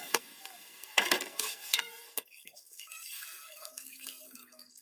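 Coconut milk poured from a bowl into a wide metal wok of meat, splashing, with a few clinks of the bowl on the pan at the start. The pour is loudest for about a second from just over a second in, then goes on more quietly.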